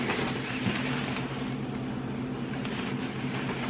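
A steady low electrical hum fills the room, with faint rustling of a winter jacket's fabric and a light click about a second in as the jacket is handled.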